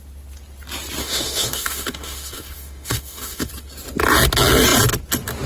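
A hand rubbing and scraping against the mesh panel of a soft fabric pet carrier: rustling that starts about a second in, with the loudest scrape around four seconds in.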